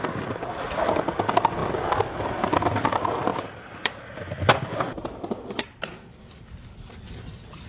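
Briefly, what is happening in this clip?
Skateboards rolling over pavement and concrete, wheels grinding along in long stretches. Sharp clacks from boards popping and landing come many times throughout.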